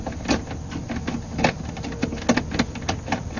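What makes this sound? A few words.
hand tool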